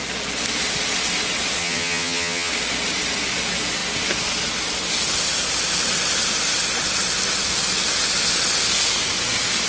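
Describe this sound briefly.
Thick-cut pork chops sizzling on a steel flat-top griddle.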